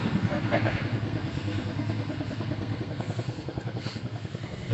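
Kitten purring while being stroked: a steady low rhythmic rumble that slowly fades.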